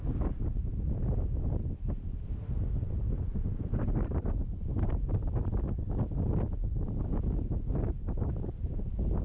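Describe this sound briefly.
Strong, gusting wind buffeting the camera's microphone: a constant low rumble broken by rapid flutters and thumps.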